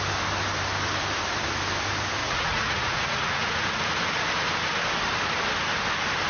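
Steady rush of flowing creek water, louder and brighter after a cut about two and a half seconds in, with a faint low steady hum underneath.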